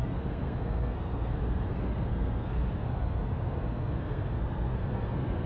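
Steady rumbling background noise with no distinct events, heaviest in the low end and cut off at the top.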